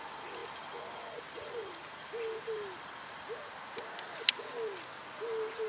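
A bird cooing: a run of short, low, arching notes repeated irregularly, with a single sharp click about four seconds in.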